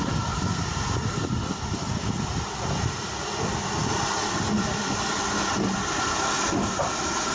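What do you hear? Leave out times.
BR Standard 4 2-6-4T steam tank locomotive working a passenger train.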